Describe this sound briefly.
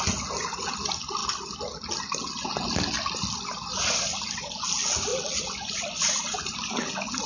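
Shallow stream babbling over stones, a steady trickling gurgle with small splashy ticks.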